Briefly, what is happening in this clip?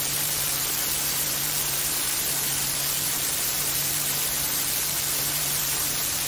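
Steady static hiss with a low electrical hum underneath, unchanging throughout; no voices or other sounds stand out.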